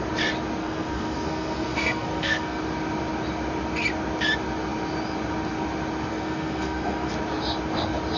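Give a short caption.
Steady running noise inside the cab of an electric locomotive on the move.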